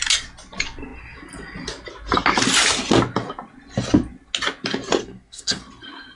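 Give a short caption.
Clicks of a snap-off utility knife's blade slider, mixed with a sealed cardboard trading card box being handled and slid across a mat.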